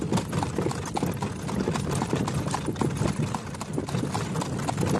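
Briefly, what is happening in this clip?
A horse's hooves clip-clopping steadily on an asphalt road as it pulls a two-wheeled cart.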